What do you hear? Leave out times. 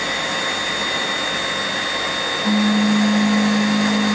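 1983 Deckel FP2A milling machine running under CNC control, its gear-driven spindle turning an end mill that cuts a round workpiece on a rotary axis under coolant: a steady machine whine with several held tones.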